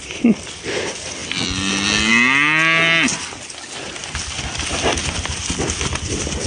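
A cow mooing once: one long call of about two seconds, starting about one and a half seconds in and rising in pitch as it goes.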